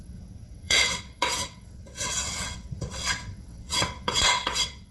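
Big metal spoon scraping and clanking against the inside of a steel pot as thick date-roll candy is dipped out. It comes as a run of short scrapes, with a sharp knock about a second in and another around four and a half seconds in.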